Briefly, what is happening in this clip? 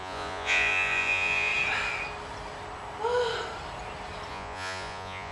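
A woman breathing hard between exercise intervals, catching her breath.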